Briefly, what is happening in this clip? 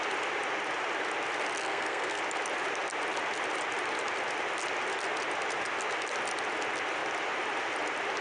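Steady rushing of a river, even and unbroken.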